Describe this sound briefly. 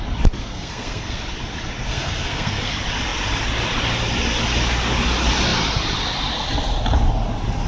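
Road traffic passing on the street.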